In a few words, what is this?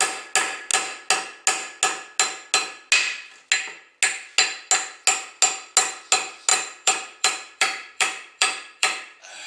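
hammer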